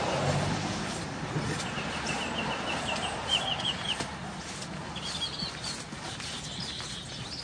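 A bird calling: a run of short high chirps that speeds up around the middle, followed by a few shorter bursts of chirps, over the hiss of a car passing on the wet street that fades about a second in.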